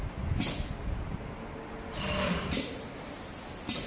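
Automatic hot-knife webbing cutting machine running through its feed-and-cut cycle, with a steady low running noise and a thin high whine. A short hissing stroke from the cutting head comes every couple of seconds, and there is a sharp click near the end.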